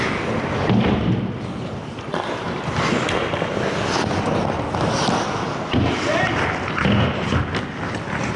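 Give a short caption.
Ice hockey play in an indoor rink: skates scraping across the ice, with about five sharp knocks of sticks and puck striking through the stretch, and players' distant shouts.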